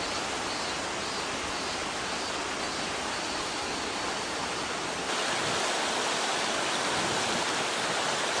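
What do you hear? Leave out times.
Clear, shallow mountain river running over stones.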